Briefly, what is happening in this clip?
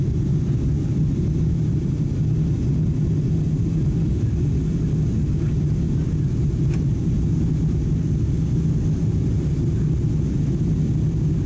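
Steady low rumble inside the passenger cabin of a Boeing 777-200 climbing after takeoff: its twin jet engines at climb power and air rushing past the fuselage.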